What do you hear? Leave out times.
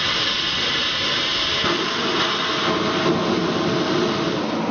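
Steam locomotive boiler blow-off valve held open, blasting steam and water out to clear sediment from the boiler: a loud, steady hissing rush.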